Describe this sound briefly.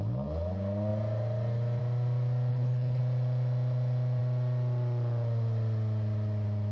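Toyota Celica's four-cylinder engine being revved from the tailpipe end: two quick rises and falls in revs.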